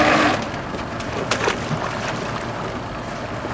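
Lobster boat's engine and hull running steadily, with a short rush of noise at the start and a couple of light knocks about one and a half seconds in.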